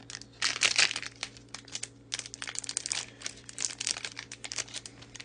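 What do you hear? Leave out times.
Foil booster-pack wrapper crinkling as Pokémon cards are slid out of it and handled.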